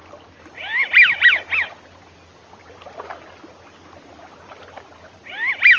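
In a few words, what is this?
duck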